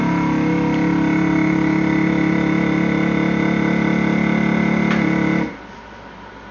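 Avid Armor USVX chamber vacuum sealer's pump running with a loud, steady hum while it draws the vacuum, then cutting off suddenly near the end as the machine switches to its sealing stage.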